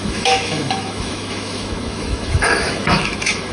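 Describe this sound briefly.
Metal cookware clinking: a few separate knocks and clanks as an aluminium pressure cooker's lid is handled and lifted off.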